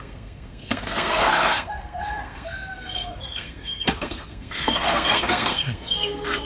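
A hoe scraping and dragging through a heap of sand and cement while mortar is mixed by hand, in two longer strokes with a few knocks of the blade. Birds call throughout: a run of short high chirps in the second half and lower calls near the end.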